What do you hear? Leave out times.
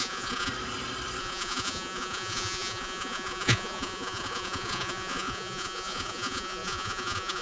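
Bathroom tap running steadily into the sink, with short faint scraping strokes of a straight razor through lather and stubble. A few light clicks.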